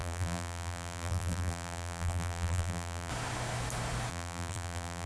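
Computer keyboard typing: a few short runs of keystrokes, then two single clicks near the end, over a faint steady low hum.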